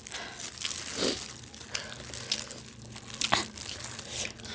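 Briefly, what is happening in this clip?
Thin plastic food glove crinkling as a gloved hand handles saucy food, with scattered sharp clicks and eating mouth sounds.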